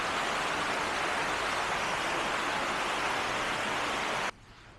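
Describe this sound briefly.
A loud, steady rushing noise.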